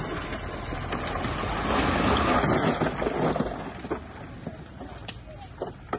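Bulldozer working: a steady low engine hum under a noisy rush of dirt and stone being pushed. It is loudest in the first half and eases off, with a few sharp knocks near the end.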